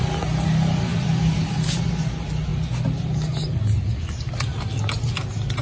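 A steady low rumble throughout, like a motor vehicle running nearby. From about four seconds in come quick small clicks and smacks, which fit a baby macaque sucking milk from a feeding bottle.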